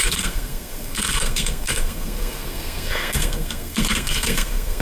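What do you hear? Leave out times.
Typing on a computer keyboard: several quick bursts of keystrokes with short pauses between them.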